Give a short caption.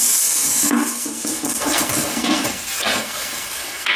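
Australian Shepherd puppies whimpering and yipping in short bursts as they move about, mixed with scattered clicks and knocks.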